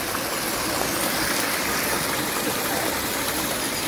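Steady rush of running water from a stream in a wooded gorge, even and unbroken.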